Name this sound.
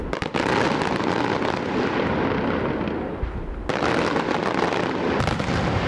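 fireworks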